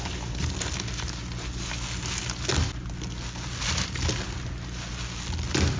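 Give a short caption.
Gloved hands squeezing and rubbing dish sponges packed with powdered detergent: a continuous gritty crackling.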